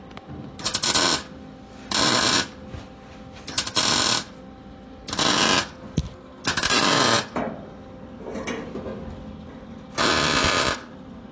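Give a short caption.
Wire-feed welder laying short stitch welds on the steel roll pan.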